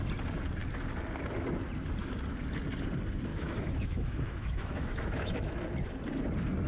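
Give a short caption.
Mountain bike descending a flow trail: tyres rolling and the bike rattling, with wind rushing over the microphone. A few sharp knocks from bumps.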